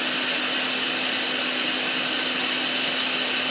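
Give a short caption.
Hot air rework station (Quick 861DW) blowing a steady stream of hot air, a constant rush of air over a steady low hum, as it heats a fluxed surface-mount chip to melt its solder for removal.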